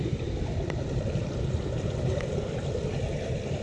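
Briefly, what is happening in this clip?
Muddy rainwater gushing out of a culvert drain and running along a ditch.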